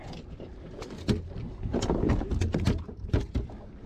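A flurry of sharp knocks and clicks, thickest from about two to three and a half seconds in, over a low steady rumble.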